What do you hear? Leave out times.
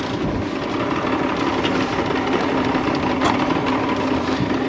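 40 hp outboard motor idling steadily, with a couple of faint clicks over it.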